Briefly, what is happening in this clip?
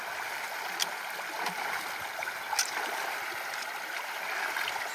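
A shallow, rocky river riffle running steadily, with the splashing steps of a backpacker wading across it with trekking poles.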